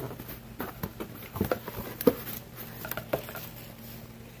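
Cardboard shipping box being opened with a box cutter: the blade slicing through the packing tape and the flaps being pulled apart, a run of short scrapes, rustles and light knocks, with the loudest knock a little before halfway.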